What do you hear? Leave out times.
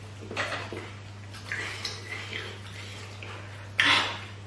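Wet mouth sounds of eating okra stew and banku by hand: chewing, lip-smacking and slurping in short bursts.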